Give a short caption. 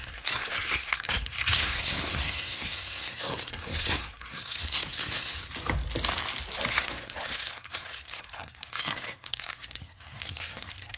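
Foil-faced bubble insulation crinkling and rustling as it is cut with scissors and pressed into a car door's window frame, with many small irregular crackles.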